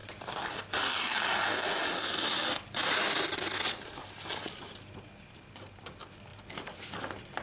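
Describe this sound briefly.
Sheet of paper rustling and ripping as a dull Buck knife blade is pushed through it, snagging and tearing the paper in ragged bursts rather than slicing cleanly.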